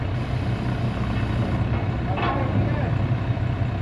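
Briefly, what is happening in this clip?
Diesel engine of a backhoe loader idling steadily.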